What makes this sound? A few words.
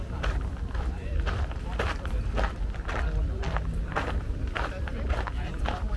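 footsteps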